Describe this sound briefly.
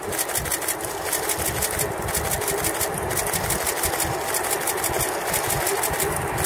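The Antonov An-225's six Progress D-18T turbofan engines at takeoff power as the jet climbs out, heard as a steady rushing roar with a rapid, even flutter.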